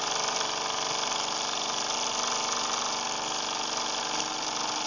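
Late-1970s Wilesco live-steam stationary engine running under steam: a steady, even hiss of steam with a watery edge.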